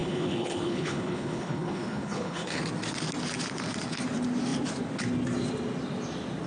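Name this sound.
handling noise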